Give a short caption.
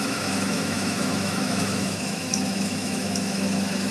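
Ceiling fan winding machine running steadily with a hum as it winds copper wire onto a fan stator.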